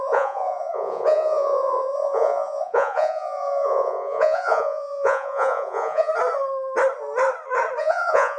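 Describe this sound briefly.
Two dogs howling together, a golden retriever and a grey-and-white dog, in long wavering howls that slide up and down in pitch, their voices often overlapping.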